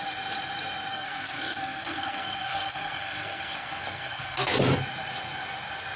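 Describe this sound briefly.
Light clicks and knocks of pakoras and rice being layered into a metal cooking pot.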